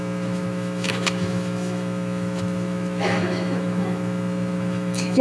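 Steady low electrical mains hum on the sound system, with a couple of faint clicks about a second in.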